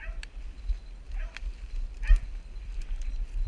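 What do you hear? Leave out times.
Footsteps through forest undergrowth, with spruce branches scraping and brushing against clothing and the camera, and twigs snapping.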